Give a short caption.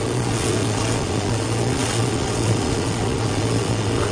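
TIG welding arc burning on a freshly sharpened tungsten electrode: a steady, quiet hiss with a constant low hum underneath.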